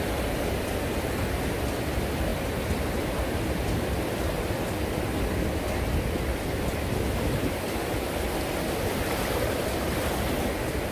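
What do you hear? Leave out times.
Waves breaking and washing up a sandy beach: a steady rushing noise, with wind rumbling on the microphone.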